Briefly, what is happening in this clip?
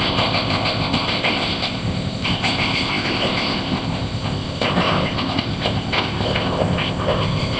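SANY SY225 crawler excavator's diesel engine running steadily under load as its bucket digs into and scoops broken rock from muddy ground, with rock clattering and knocking throughout.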